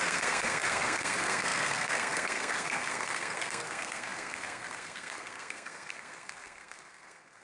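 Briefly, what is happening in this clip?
Audience applauding.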